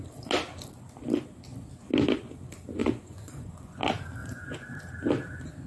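Close-miked eating sounds: wet chewing and lip smacking in about eight separate, irregular bursts, the loudest a little after one and a half seconds in.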